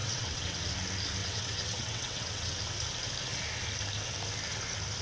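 Pot of mutton-and-spinach curry simmering in oil, a steady soft sizzle and bubble with a low hum underneath.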